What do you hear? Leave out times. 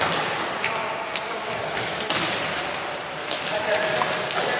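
Futsal game sounds in a sports hall: the ball being kicked and bouncing on the court floor in sharp thuds, players calling out, and a few short high squeaks, typical of shoes on the court.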